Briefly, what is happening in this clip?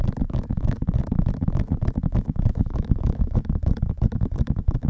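Fingertips tapping fast and continuously on the ears of a binaural dummy-ear microphone: a dense stream of dull, bass-heavy taps heard right at the microphone's ears.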